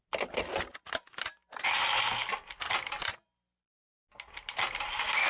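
Rapid mechanical clicking and rattling in several short bursts with brief silences between them. A longer, denser rattle comes about one and a half to three seconds in.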